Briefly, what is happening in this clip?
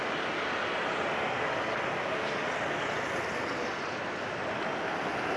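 Street traffic, mostly motorbikes with some cars, passing in a steady, even rush.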